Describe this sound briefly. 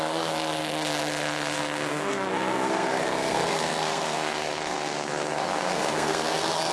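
150 cc racing kart engines running hard as several karts race past, their pitch rising and falling over and over as they rev up on the straights and ease off into the corners.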